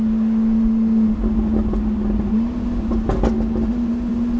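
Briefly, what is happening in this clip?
Lamborghini Aventador's V12 through a Capristo cat-less straight-pipe exhaust: a steady low drone at cruising revs heard from the cabin, with a few brief sharp sounds.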